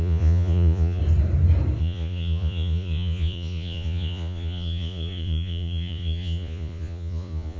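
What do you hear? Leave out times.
Low background rumble.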